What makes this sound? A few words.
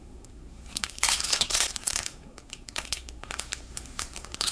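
snack wrapper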